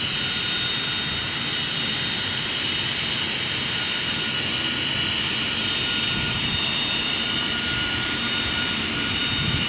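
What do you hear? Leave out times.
Embraer 175 regional jet's twin turbofan engines at takeoff power: a steady roar with a high-pitched fan whine, gradually growing louder.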